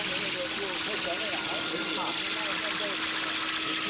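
A small engine or motor running steadily, with a faint high whine slowly falling in pitch, under indistinct voices talking.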